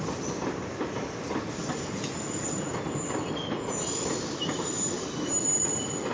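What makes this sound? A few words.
train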